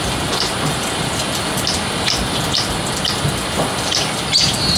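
Water dripping in irregular sharp ticks, roughly two a second, over a faint steady hiss. The loudest drip comes near the end.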